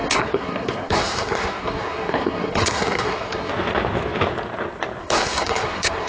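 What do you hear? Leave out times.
Aerial fireworks shells bursting in a steady display.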